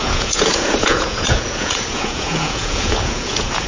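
Mountain bike rolling over a bumpy grass-and-dirt track: irregular sharp rattling clicks from the bike over a steady noise of tyres on the ground.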